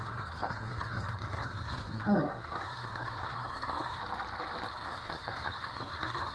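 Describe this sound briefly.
Starch-and-egg-coated chicken slices frying in hot oil in a non-stick pan.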